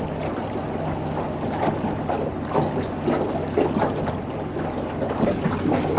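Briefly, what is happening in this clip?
Water lapping and sloshing against a small boat's hull in a light chop: a steady wash of small irregular splashes and patters over a low steady hum.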